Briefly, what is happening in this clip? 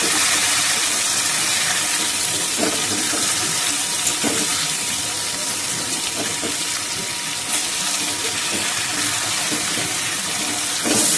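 Spice-coated hilsa steaks frying in hot mustard oil in an aluminium wok: a steady sizzle, with a few light clicks of the metal spatula against the pan. The fish is being seared in its spice paste before water is added for the thin curry.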